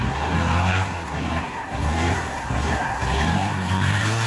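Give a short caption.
Diesel engine of a lifted Toyota Hilux pickup revving hard under load as it drives off-road.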